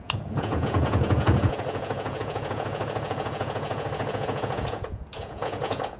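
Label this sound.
sewing machine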